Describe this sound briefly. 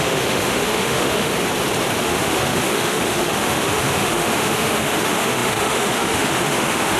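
Forest creek rushing and splashing over rocks in small cascades, a steady full roar of water.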